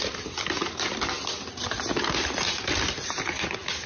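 Sheet of printed paper being unfolded and handled, crackling and rustling with many sharp clicks, with two louder thumps about two and two and a half seconds in.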